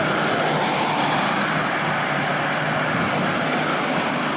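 Steady hum of vehicle engines and road traffic, with a broad swell of noise about a second in.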